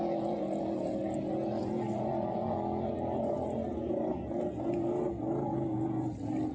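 Racing hydroplane's engine running flat out at a steady high pitch as the boat speeds past, the tone wavering slightly and dipping a little near the end.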